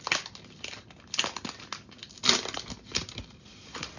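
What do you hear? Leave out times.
Crinkling and rustling in irregular bursts.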